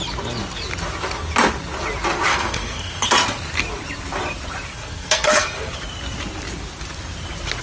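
Kittens scrambling on the straps and frame of a woven cot: a few short sharp knocks, the loudest about five and a half seconds in, over a faint outdoor background with faint bird chirps.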